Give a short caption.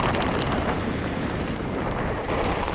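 Wind buffeting the microphone of a camera riding along on a mountain bike descent.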